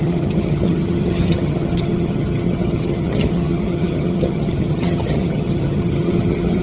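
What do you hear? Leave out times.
Outboard motor of a coaching launch running steadily at cruising speed, a constant low hum, with wind buffeting the microphone.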